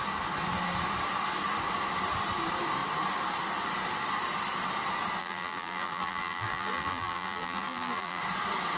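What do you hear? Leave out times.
Steam locomotive No. 1638, a GWR 1600 class 0-6-0 pannier tank, standing and letting off steam with a steady, even hiss, no exhaust beats yet.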